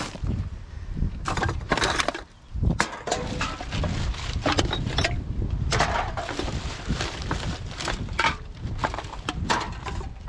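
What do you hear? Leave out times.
Empty glass bottles and drink cans clinking and knocking together as they are rummaged from a plastic garbage bag, with the bag's plastic rustling.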